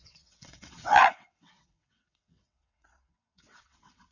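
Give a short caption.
Dogs barking at play.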